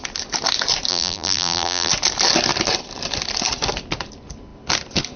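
A foil trading-card pack wrapper crinkling as it is torn open and peeled off the cards, loudest in the middle, followed by two short clicks near the end.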